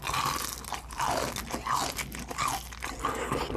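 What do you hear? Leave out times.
Crisp deep-fried chicken skin being bitten and chewed close to the microphone: several bouts of loud crunching, with quieter chewing between them.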